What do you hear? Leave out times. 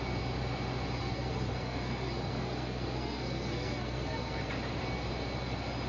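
Blown-film extrusion line running at high speed: a steady, loud mechanical din with a low hum under it and a few thin, steady high whines over it.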